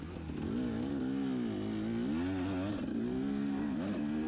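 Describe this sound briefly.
Husqvarna TE250 single-cylinder two-stroke dirt bike engine revving up and down over and over as it is ridden along a trail, with some clatter.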